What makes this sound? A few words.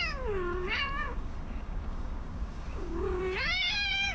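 cat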